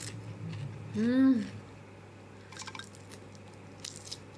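Someone eating, with wet chewing and smacking mouth sounds, and a short voiced exclamation just over a second in.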